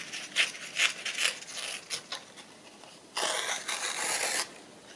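Craft paper being handled: several short scratchy rustles, then a steadier rasp lasting about a second, starting about three seconds in.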